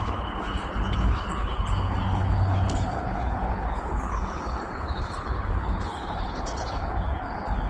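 Small woodland birds calling, with short high chirps and whistled notes scattered throughout, over a steady low background rumble.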